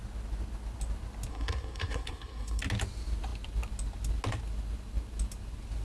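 Typing on a computer keyboard: scattered, irregular key clicks, with two louder keystrokes about two and a half and four seconds in, over a low steady hum.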